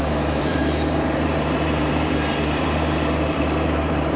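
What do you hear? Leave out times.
An engine running steadily at a constant speed, with a few faint clicks or knocks over it.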